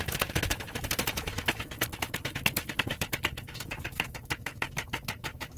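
Hydraulic floor jack being pumped to lift a vehicle: a fast, regular run of sharp clicks, about eight a second.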